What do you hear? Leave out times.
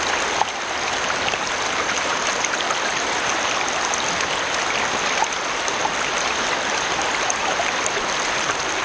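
Shallow creek running over a stony bed close by: a steady, even rush and ripple of water.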